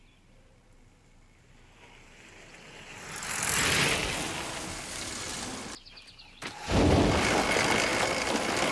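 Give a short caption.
A TV episode's soundtrack playing through speakers: a quiet outdoor street ambience with faint birdsong.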